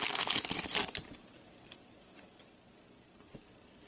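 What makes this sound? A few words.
card pack wrapper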